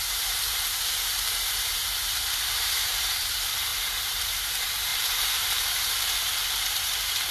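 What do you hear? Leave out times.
Salt-and-garlic offal (horumon) sizzling in a cast iron skillet over a charcoal shichirin grill.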